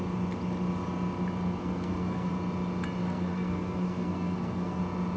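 Steady drone of an idling diesel engine on the train, a constant low hum with no change in speed, with a few faint light clicks.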